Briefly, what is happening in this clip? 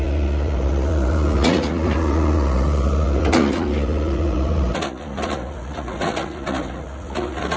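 Ford 655C backhoe's diesel engine running with a steady hydraulic whine as its bucket presses down on a wooden fence post, with three sharp knocks.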